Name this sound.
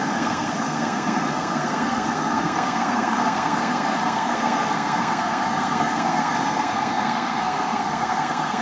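blowtorch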